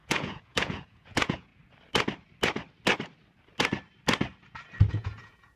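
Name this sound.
gunfire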